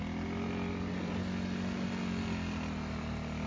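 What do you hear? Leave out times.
Small motor vehicle's engine running under way, its pitch rising and falling as the throttle is opened and eased, with four brief drops in sound where it comes off the throttle.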